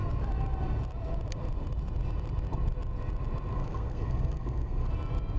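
Steady low rumble of road and wind noise inside a moving car, driving on wet pavement in a blizzard.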